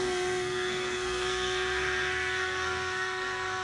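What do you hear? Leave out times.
Three-cylinder two-stroke engine of a 1996 Polaris XLT 580 snowmobile, fitted in a go-kart, held at high revs in a steady high-pitched note whose pitch eases down slightly as the kart pulls away.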